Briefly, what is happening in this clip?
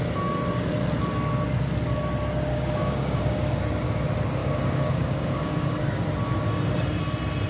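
Diesel engines of pneumatic-tyre and tandem road rollers running steadily as they compact fresh asphalt.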